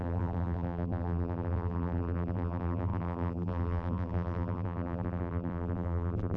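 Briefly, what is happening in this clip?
Steady low rumble of motors outdoors.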